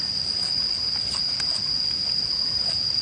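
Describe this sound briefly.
A steady, high-pitched drone of insects, one unbroken tone, with a few faint clicks over it.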